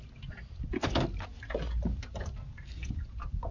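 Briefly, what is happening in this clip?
Water lapping and sloshing against the hull of a small fishing boat, with a fluctuating wind rumble on the microphone. Scattered knocks and clicks come from handling the landing net, the fish and the tackle.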